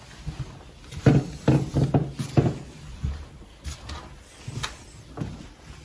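Soft footsteps and handling knocks from someone walking along an indoor hallway, loudest in a cluster between about one and three seconds in, then quieter, spaced steps.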